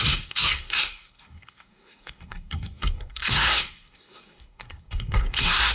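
Cordless impact driver with a hex bit working Allen head bolts loose from a rusty lathe chuck's plate: three short bursts in the first second, then a longer burst about three and a half seconds in and another about five and a half seconds in.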